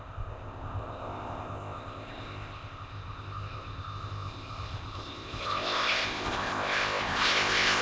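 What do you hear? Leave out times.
Fixed-wing aircraft passing with its engines running.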